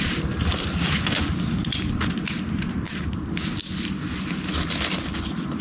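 Five sharp snaps or cracks over a low, steady rustling, the loudest about two seconds in.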